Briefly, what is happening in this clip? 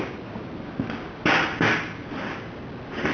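Irregular metal clicks and knocks as a steel tool works inside an open rear differential, among the spider gears, to fish out an axle C-clip.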